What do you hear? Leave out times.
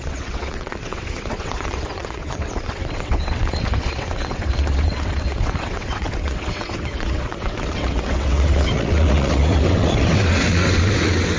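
Rain falling around a walker, with wind buffeting the microphone as a low rumble.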